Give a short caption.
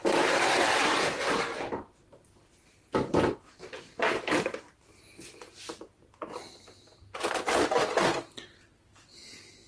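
An action figure being unpacked: irregular clicks and crinkles of a clear plastic blister tray and cardboard box being handled.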